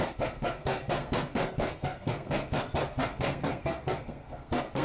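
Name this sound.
mortar and pestle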